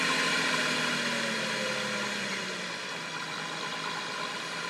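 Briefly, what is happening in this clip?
Massey Ferguson 1200's Perkins six-cylinder diesel engine running steadily.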